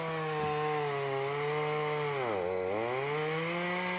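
Chainsaw running at high speed, cutting into a tree trunk. About two and a half seconds in, its pitch sags sharply for about half a second as the chain bogs down in the wood, then climbs back to full speed.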